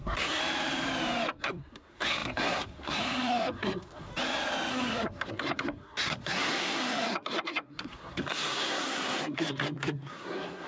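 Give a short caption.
Cordless drill driving screws into mahogany boards.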